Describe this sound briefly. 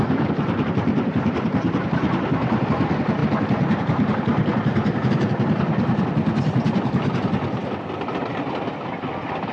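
LMS Black Five 4-6-0 steam locomotive hauling a passenger train.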